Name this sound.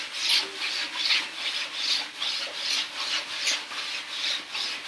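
feet sliding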